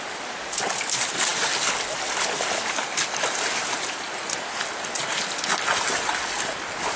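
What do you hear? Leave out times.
Steady rush of the river current.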